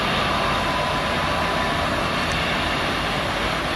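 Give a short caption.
Two diesel locomotives running as they haul a container freight train past: a steady engine drone mixed with the rolling noise of the wagons.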